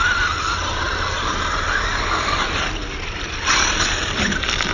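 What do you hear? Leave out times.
Electric radio-controlled car running.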